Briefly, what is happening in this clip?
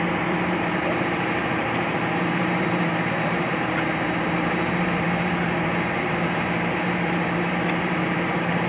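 Steady aircraft engine drone: a constant rushing noise with a low hum underneath, starting abruptly and holding on without change.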